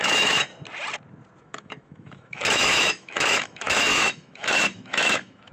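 Einhell cordless impact wrench hammering on a car wheel's lug nuts in about six short bursts of trigger pulls, one near the start and five close together from about two and a half seconds in.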